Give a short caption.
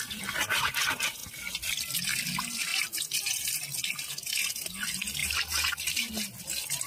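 Wet hands rubbing and rinsing bunches of chive roots under a thin stream of running water, with scratchy scrubbing and splashing that comes in irregular bursts.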